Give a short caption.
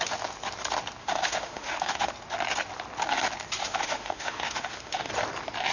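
Tennessee Walking Horse walking on a gravel driveway: a steady, uneven run of hoofbeats crunching on the gravel.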